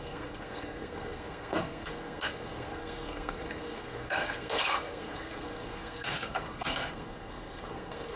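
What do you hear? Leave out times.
Metal ladle clinking and knocking irregularly against a stainless steel pot and a ceramic plate as boiled tomatillos are scooped out of the water one at a time, with water splashing in the pot between the knocks.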